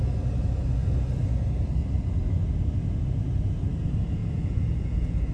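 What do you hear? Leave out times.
Steady low rumble of road and engine noise from a moving car, heard from inside the cabin.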